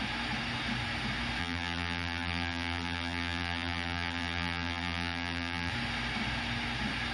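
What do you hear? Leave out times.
CNC router spindle running steadily at high speed while drilling holes in a copper-clad circuit board: a constant machine whine over an even noise, with no change in level.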